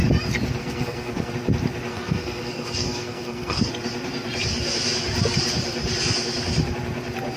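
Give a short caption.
Close eating sounds at a plate of fried tilapia and rice: scattered knocks and clicks of a spoon and fingers on the plate, over a steady low hum.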